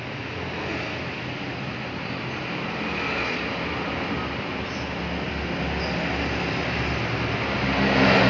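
An engine running steadily with a low hum, swelling louder near the end.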